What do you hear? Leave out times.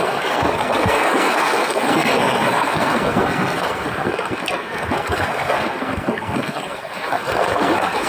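Sea water washing and gurgling over a shallow rocky reef, swelling and easing in surges.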